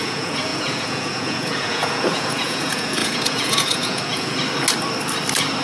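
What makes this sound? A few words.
ambience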